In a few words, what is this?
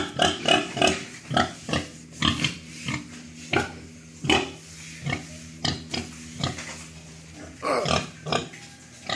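pig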